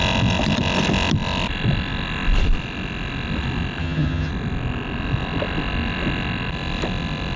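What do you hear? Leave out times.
Fishing gear being handled in a plastic kayak.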